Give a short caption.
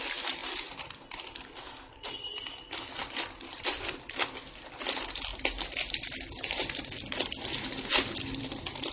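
Plastic courier mailer bag crinkling as hands handle it and tear it open, a dense, continuous stream of small crackles.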